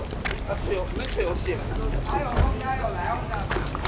Tide, Quayside, Small pier
Zoom H6 + Rode NT4
Penghu County, Baisha Township, 22 October 2014